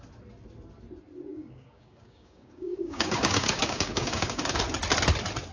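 Pigeons cooing faintly twice, then from about three seconds in a loud rushing, crackling noise for nearly three seconds that drowns them out.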